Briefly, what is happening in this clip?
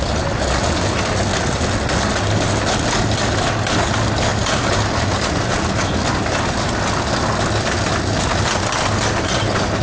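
City street traffic: vehicle engines running with a steady low hum.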